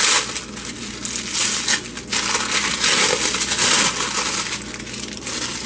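Tissue paper crinkling and rustling in several bursts as it is unfolded from around a small wrapped piece of jewelry.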